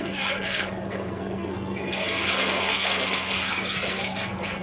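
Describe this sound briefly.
Areca nut husking machine running, driven by a single-cylinder diesel engine: a steady engine drone under the scraping and rattling of dried nuts being husked in the drum.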